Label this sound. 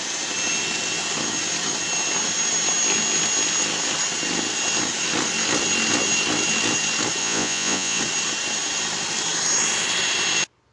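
hand mixer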